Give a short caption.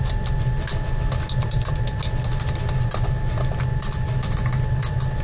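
Typing on a computer keyboard: a quick, irregular run of keystrokes over a low steady hum.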